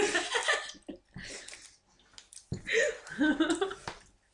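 Women laughing, with breathy bursts between short bouts of voiced laughter.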